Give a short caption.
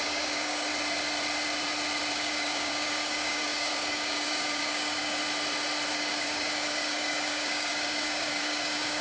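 CNC router spindle running at high speed with a steady whine while its bit mills acrylic sheet.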